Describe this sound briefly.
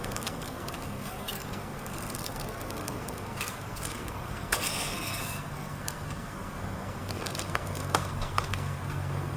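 Metal utensils scraping and clicking on a hot steel crepe griddle while a crisp, lacy crepe is worked and lifted, with light sizzling. A steady low hum runs underneath.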